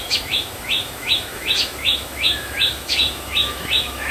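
A bird calling faintly, a short falling chirp repeated steadily about three times a second, over a low steady hum.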